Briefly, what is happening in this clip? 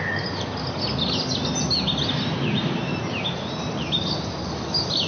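Many small songbirds chirping and twittering, with short high calls overlapping throughout, over a steady outdoor background hiss.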